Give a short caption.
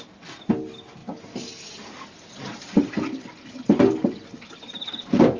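Hands scrubbing a dried hard-shelled gourd under a running tap in a sink: irregular rubbing and scraping strokes on the shell, with water running.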